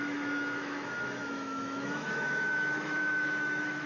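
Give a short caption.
Riccar R10S SupraLite upright vacuum cleaner running on carpet: a steady motor whine over a lower hum.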